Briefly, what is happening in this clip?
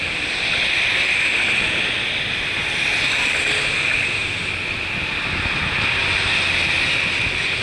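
Steady outdoor wash of road traffic and wind noise, with a few swells as vehicles pass.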